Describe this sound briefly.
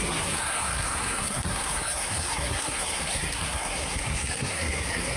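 Muddy floodwater rushing and churning as it flows fast across a flooded field, with wind buffeting the microphone.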